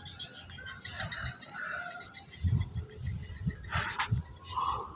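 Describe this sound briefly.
Steady high-pitched drone of insects.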